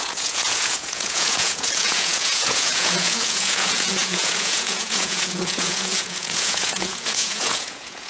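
Close rustling and crackling of spruce branches and dry forest-floor litter, full of small snaps and clicks, as someone pushes through undergrowth. A fly buzzes steadily through the middle stretch for about four seconds.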